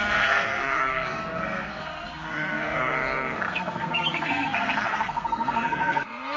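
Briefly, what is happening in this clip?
A flock of sheep and goats bleating, with many calls overlapping each other.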